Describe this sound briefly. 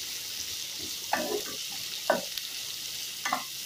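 Chopped tomatoes and onions sizzling in oil in a stone-coated frying pan.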